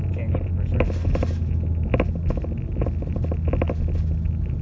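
Straight-piped exhaust of a muffler-deleted Hyundai Veloster four-cylinder, heard from inside the cabin while driving: a loud, steady low drone with brief sharp clicks scattered through it.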